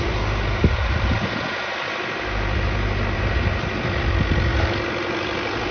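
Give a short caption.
New Holland TT75 tractor's diesel engine running under load as it pulls a three-disc plough through dry ground, its low drone swelling and dipping.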